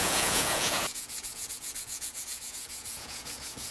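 A compressed-air blow gun hisses for about a second, clearing sanding dust off the painted tailgate. Then 120-grit sandpaper is rubbed by hand over the clear coat in quick back-and-forth strokes, several a second.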